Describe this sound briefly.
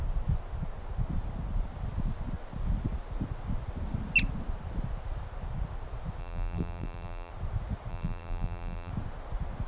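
Wind buffeting the microphone in gusts.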